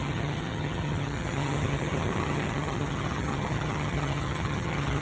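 Isuzu NQR city bus's diesel engine running with a steady low rumble as the bus pulls in alongside the kerb and stops, over street traffic.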